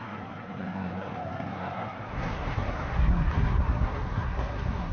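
Outdoor noise: wind rumbling on the microphone over the hum of a motor vehicle, with the gusty low rumble heaviest in the second half.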